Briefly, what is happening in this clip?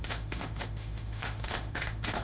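A pocket-size tarot deck being shuffled by hand: a run of quick, irregular card clicks and flicks as the cards slide against each other before one is drawn.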